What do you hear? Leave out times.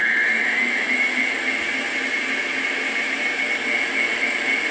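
Electric stand mixer beating cake batter with a wire whisk in a stainless steel bowl.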